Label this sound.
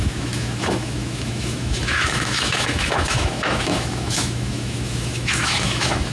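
book pages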